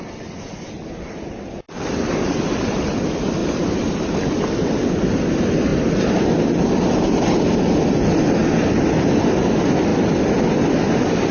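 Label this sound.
ocean surf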